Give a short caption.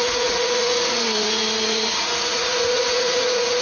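Bissell PowerForce Compact Turbo upright vacuum's 6.2-amp motor running on a test after a service, with a steady high whine over a rush of air.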